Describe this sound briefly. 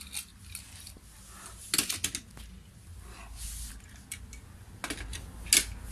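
Scattered light clicks and clatters of die-cast toy cars and plastic race-track pieces being handled.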